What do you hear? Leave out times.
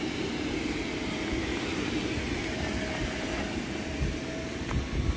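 Electric air blower running steadily, inflating an inflatable bounce house through its inlet tube.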